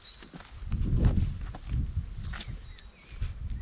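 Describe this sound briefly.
Footsteps of hikers walking on a dirt and stony forest trail: a run of short, light steps.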